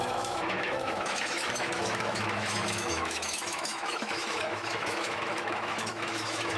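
Small electric drum mixer turning with old steel horseshoes and soapy water inside, the shoes rattling and clanking against the drum in a busy, continuous clatter.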